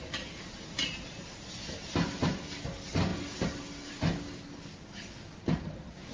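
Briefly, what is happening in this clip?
A metal spatula scraping and clanking against a steel wok during stir-frying.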